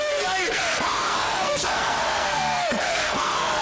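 A man's voice lamenting in long, loud, falling cries into a microphone and PA system, mixed with a crowd of mourners crying out.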